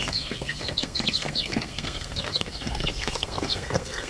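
Native chicken chicks peeping: many short, high, falling notes, several a second and overlapping.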